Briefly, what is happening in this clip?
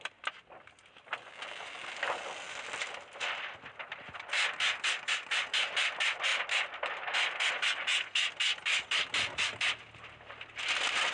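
Plastic car window-tint film crinkling and rustling as it is handled and pulled at a car's side window.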